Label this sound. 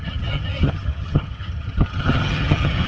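ATV engine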